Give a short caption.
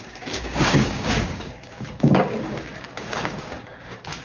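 Packing being pulled off a shipped guitar: foam pool noodles handled and knocked about, and plastic bags and wrap rustling and crinkling, with many irregular crackles and soft knocks.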